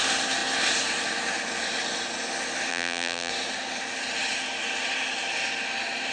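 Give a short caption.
Diesel-electric locomotive of a Long Island Rail Road DE30AC type pushing a departing train: the engine throttles up under load and its note rises slowly in pitch.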